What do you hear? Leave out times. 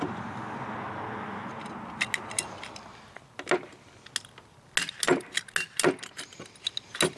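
Ratcheting plastic pipe cutter closing on a 1/2-inch CTS plastic pipe.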